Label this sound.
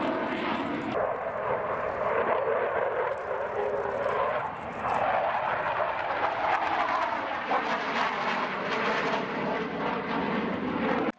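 jet fighter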